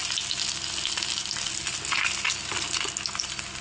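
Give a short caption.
Sankara (red snapper) pieces shallow-frying in sesame oil on an iron dosa griddle: a steady sizzle with scattered crackles and pops, and the scrape of a metal dosa spatula turning and lifting the fish. The sizzle has settled.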